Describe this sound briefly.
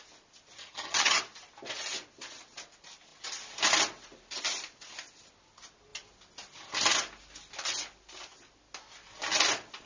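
Book pages being ripped out and torn in half one after another.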